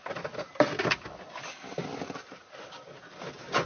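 Cabin air filter being pushed and worked into its plastic housing: light scraping and rustling with a few sharp clicks and knocks, the loudest about a second in and more near the end.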